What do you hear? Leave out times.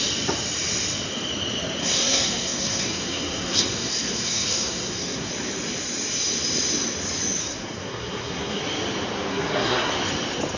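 Ten-coach Class 444 electric multiple unit running along the platform.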